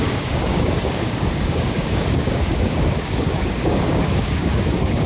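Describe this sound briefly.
Wind buffeting the microphone as an uneven low rumble, with small waves washing onto the shore beneath it.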